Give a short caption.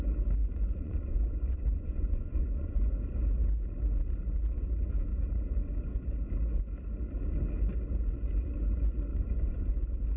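Bicycle ridden along a dirt track: a steady low rumble of wind on the bike-mounted camera's microphone and tyre noise over the dirt, with scattered faint ticks.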